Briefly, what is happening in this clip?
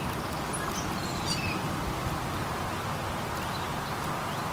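Birds chirping.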